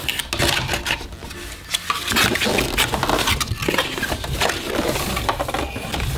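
Cardboard and clear plastic packaging being handled as a box is opened: an irregular run of small clicks, taps, rubs and scrapes as the sleeve is worked off and the cardboard flaps are folded open.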